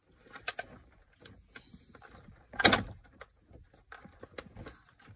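Plastic clicks, knocks and light rattling as a 10-inch Android head-unit screen is handled and fitted into a car dashboard's radio opening, with one sharp, louder knock about three seconds in and a smaller one under a second in.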